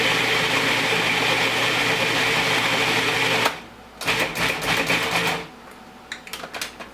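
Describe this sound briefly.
Countertop food processor chopping salsa vegetables.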